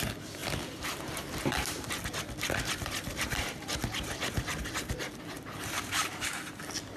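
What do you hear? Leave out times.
Glue and laundry detergent being stirred together in a bowl as they thicken into slime: wet, sticky stirring with scattered clicks.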